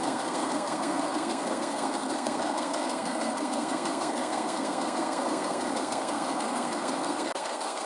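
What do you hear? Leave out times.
Kartar TAF 360 rice combine harvester running steadily while its unloading auger pours threshed paddy out of the spout: a continuous mechanical noise from the engine and auger.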